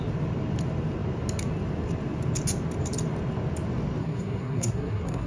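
A few short metallic clicks and scrapes as a hex driver is worked in the screws of a stainless steel distractor clamp, over a steady low hum.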